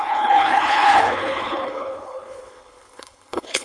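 A vehicle passing by. Its engine tone drops in pitch as it goes past, loudest about half a second in, then fades away over the next two seconds. Two sharp clicks come near the end.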